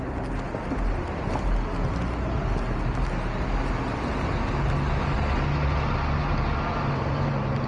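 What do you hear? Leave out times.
Street traffic.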